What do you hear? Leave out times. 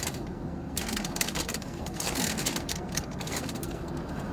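Paper takeout packaging rustling and crinkling in a crackly run of small clicks as the food is handled, over the low steady hum of the car's idling engine.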